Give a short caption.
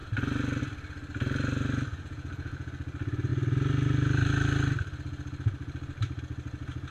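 Honda quad's engine under short on-off bursts of throttle as it crawls along a rough trail, dropping back toward idle between them.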